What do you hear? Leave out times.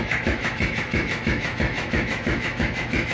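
Electric flopping fish cat toy running.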